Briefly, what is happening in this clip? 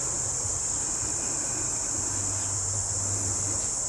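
Steady, high-pitched chorus of insects, with a low hum underneath.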